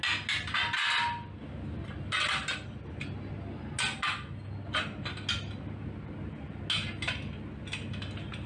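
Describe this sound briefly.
Adjustable metal microwave wall-mount brackets clinking and clanking as they are handled, unfolded and set down on a tiled floor.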